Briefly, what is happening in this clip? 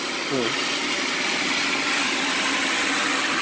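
Heavy rain falling on a street, pavement and grass: a steady hiss.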